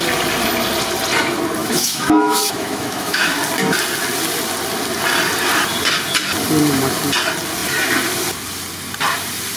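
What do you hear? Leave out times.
Food sizzling in hot oil in a large metal kadai while a long metal ladle stirs and scrapes it, with frequent short scrapes and knocks of metal on metal.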